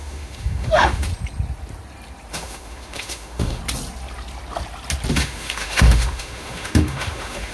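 Water splashing and slapping on a plastic slip and slide as a child runs and slides along it, with several sharp wet splats, the loudest about five and a half seconds in.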